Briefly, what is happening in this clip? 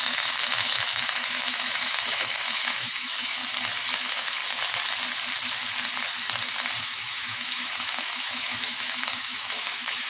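Chopped onion and green capsicum sizzling steadily in butter in a nonstick frying pan as they are stirred with a silicone spatula.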